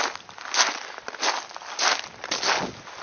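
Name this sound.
footsteps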